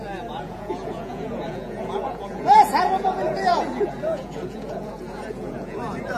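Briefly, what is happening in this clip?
Many people chattering at once, overlapping voices of players and onlookers.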